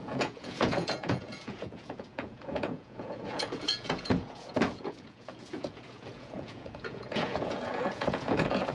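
Irregular knocks and clatter of gear being handled aboard a small fishing boat, with a stretch of rushing noise towards the end.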